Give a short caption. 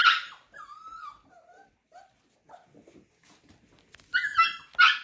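Mini goldendoodle puppies barking in high-pitched yaps, in scattered bursts.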